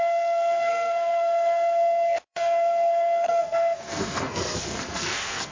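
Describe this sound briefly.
Narrow-gauge steam locomotive's whistle: a few short toots.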